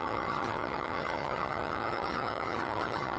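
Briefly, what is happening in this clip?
Tinplate model trains running on metal track.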